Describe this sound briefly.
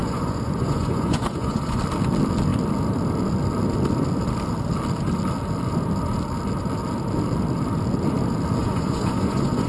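Wind and road rumble on a handlebar-mounted action camera as a bicycle rides along a street, with car traffic.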